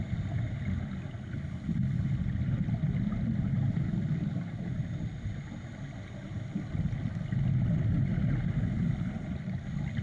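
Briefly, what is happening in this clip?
Scuba regulator breathing heard underwater through a GoPro housing.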